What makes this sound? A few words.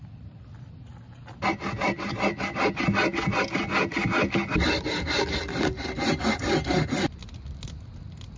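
hand saw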